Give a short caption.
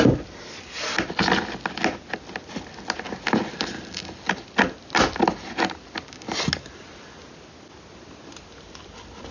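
Hand work on a suitcase being restored.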